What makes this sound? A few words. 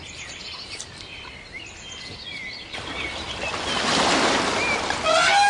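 monkey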